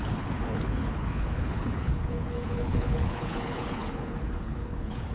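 City street traffic: motor vehicles running and passing with a steady low rumble, and a thin steady whine coming in from about halfway.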